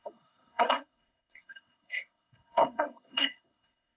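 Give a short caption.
Glass jars clinking and knocking against each other and the wooden board as they are handled: a handful of short, sharp clinks.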